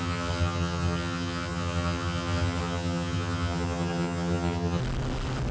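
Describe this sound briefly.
Multirotor camera drone's propellers humming steadily.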